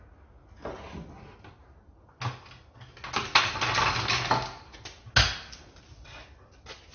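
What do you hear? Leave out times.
Rusty rear suspension assembly (trailing arm, brake drum and coil-spring strut) being lowered off a trolley jack and handled on a concrete floor.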